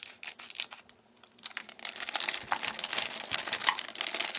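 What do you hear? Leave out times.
Foil chocolate-bar wrappers crinkling and tearing as they are opened by hand, in stretches of dense crackling with short breaks, with slabs of chocolate tipped into a clear measuring cup.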